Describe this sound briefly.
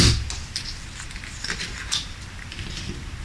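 Paper cutouts rustling and tapping as they are handled and pressed onto an easel board.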